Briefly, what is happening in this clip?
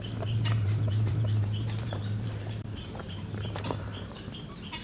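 Outdoor ambience.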